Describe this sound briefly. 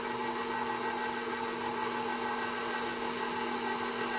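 KitchenAid bowl-lift stand mixer running at low speed with the dough hook turning through flour: a steady motor hum with a few fixed tones.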